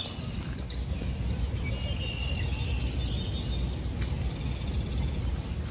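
A songbird singing in two phrases of quick, repeated high sweeping notes in the first half, over a steady low rumble.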